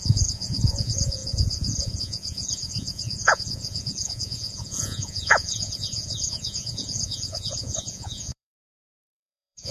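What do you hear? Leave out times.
A steady, high, pulsing insect trill with scattered short, sharp bird chirps.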